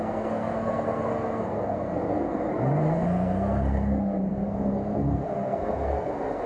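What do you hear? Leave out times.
Off-road SUV engine revving hard as its wheels spin in a deep mud pit, revs rising and held high several times with dips between, over the churn of mud and water thrown by the tyres.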